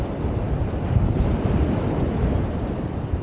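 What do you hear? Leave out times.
Wind buffeting the microphone in gusts over the steady wash of surf breaking on a sandy beach.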